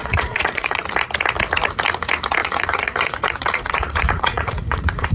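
A small crowd clapping: a dense patter of many hands that cuts off suddenly at the end.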